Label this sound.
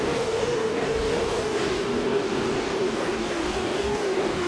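outboard engine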